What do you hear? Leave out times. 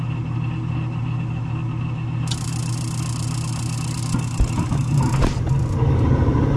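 Gas furnace running: the draft inducer motor's steady hum, in a unit the homeowner reports as loud.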